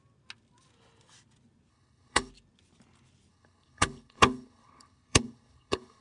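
Five sharp knocks on metal, each with a brief low ring, as the new rear main seal housing cover is tapped into place on the engine block. The first knock comes alone, then two close together, then two more.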